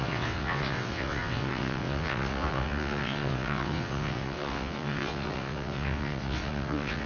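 Goat chewing close up, with scattered soft clicks and rustles in straw, over a steady low hum.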